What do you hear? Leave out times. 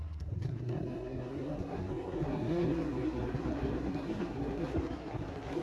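Polaris RZR side-by-side's engine running under way, its pitch rising and falling as it speeds up and slows, with wind noise and occasional rattles.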